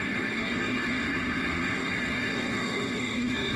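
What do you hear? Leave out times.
CNC vertical milling machine taking a finishing cut on a metal motorcycle triple-tree plate.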